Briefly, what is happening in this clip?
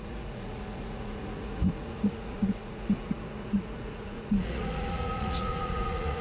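Car cabin noise while driving: a steady low rumble of tyres and engine with scattered knocks and rattles from bumps.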